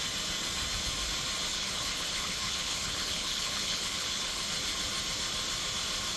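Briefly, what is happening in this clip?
Mercedes-Benz M271 four-cylinder engine being cranked over by its starter motor with the fuel pump fuse pulled, so it turns without firing.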